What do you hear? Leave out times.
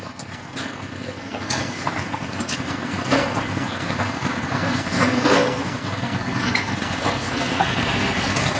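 A steady low rumble that grows slowly louder, with a few faint clicks over it.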